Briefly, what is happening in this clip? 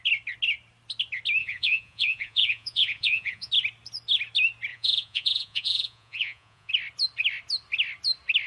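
A small bird chirping in quick runs of short, falling chirps, with brief pauses between the runs.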